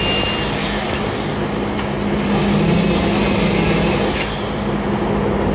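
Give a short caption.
Compact track loader's engine running steadily.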